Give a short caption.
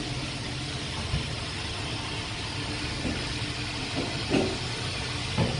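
Self-serve car wash foam brush spraying soapy water in a steady hiss as it is scrubbed along a car's side and wheel.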